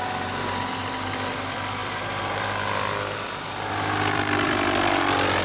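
Scale RC tandem-rotor helicopter, a model of the CH-113 Labrador, flying close by: steady rotor hum with a high, steady whine over it. It grows louder from about three and a half seconds in as it passes near, then eases off near the end.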